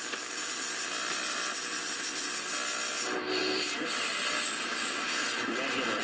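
RCA AR-77 tube shortwave receiver on the AM band putting out steady harsh static and hiss between stations, with faint tones breaking through about three seconds in.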